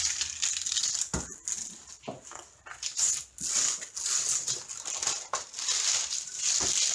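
Clear plastic protective film on a diamond painting canvas crinkling and rustling in patches as hands smooth and press it flat, with a couple of soft knocks of hands on the canvas.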